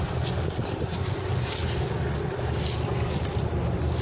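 Wind buffeting the microphone over a thin wash of water across wet sand, with a few soft scrapes as a sneaker steps onto wet seaweed and sand.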